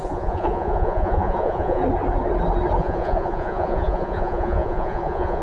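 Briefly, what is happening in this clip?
Diesel passenger train idling while it stands at the platform: a steady engine drone with a constant hum.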